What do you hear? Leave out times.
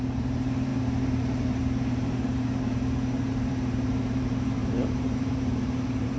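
A steady low machine hum, an even drone that does not change.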